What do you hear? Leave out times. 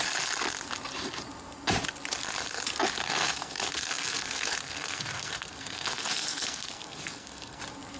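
Machete chopping into a rotten log: sharp knocks at irregular intervals, with stretches of crunching and tearing as soft rotten wood and bark break away.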